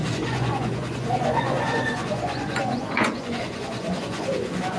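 Hot cooking oil sizzling and crackling as sun-dried cooked rice deep-fries in a wire strainer held in the pan, puffing up. One sharp metallic click about three seconds in, the strainer knocking the pan.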